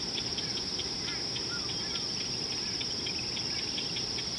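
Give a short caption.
Steady high-pitched chorus of insects such as crickets, with a fast ticking running through it and a few short chirps now and then.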